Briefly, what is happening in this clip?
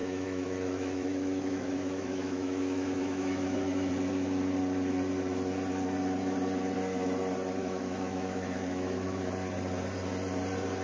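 Superfogger TH 160 portable thermal fogger's pulse-jet engine running steadily while discharging fog: a loud, even, pitched drone.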